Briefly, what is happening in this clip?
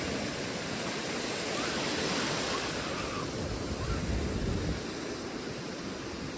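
Ocean surf washing onto the beach, with wind buffeting the microphone.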